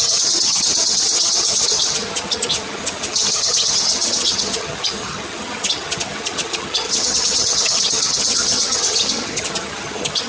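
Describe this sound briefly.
Wildlife calls.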